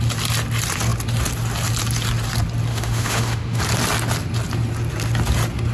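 Aluminium foil wrapping crinkling and rustling in irregular handfuls as a foil-wrapped sandwich is unwrapped by hand, over a steady low hum.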